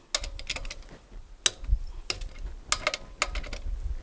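Torque wrench ratchet clicking in short, uneven strokes, with metal clinks of socket on lug nuts as the nuts are run onto the wheel studs, over a low rumble.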